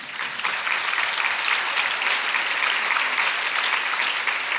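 Audience applauding, building up within the first second and thinning out near the end.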